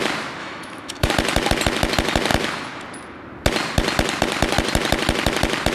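Tippmann TG-900 hand-cranked 9mm Gatling gun firing in rapid bursts of about seven or eight shots a second, with the rate set by the turning crank. There are three bursts, with pauses of about a second between them.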